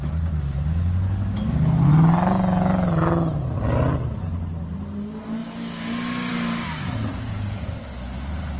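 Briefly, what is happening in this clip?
Engines of Land Rover-based off-road trial vehicles revving and running as they crawl over rough ground.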